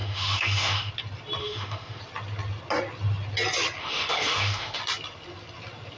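A metal lid clinks as it comes off a non-stick wok, then a metal spatula stirs and scrapes through the soft-boiled cauliflower and potato, with several sharp clinks of the spatula against the pan.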